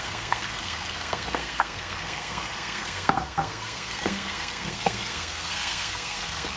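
Chicken pieces sizzling in hot oil as yogurt and onion paste are stirred in with a ladle. The ladle knocks and scrapes against the pan now and then, loudest about three and a half seconds in.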